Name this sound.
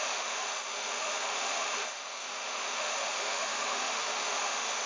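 CNC router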